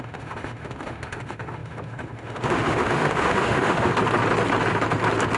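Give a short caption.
Heavy rain falling, a dense, rapid patter of raindrops.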